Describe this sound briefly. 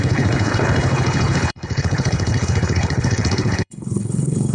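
A small engine running steadily with rapid, even pulses.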